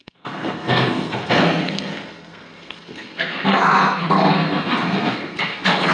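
Bichon Frise dogs barking and growling in play, in bouts, with a lull about two to three seconds in.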